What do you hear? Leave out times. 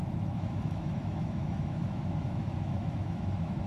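Steady low rumble of a Boeing 777-300ER's twin GE90 turbofan engines as the airliner climbs away after takeoff.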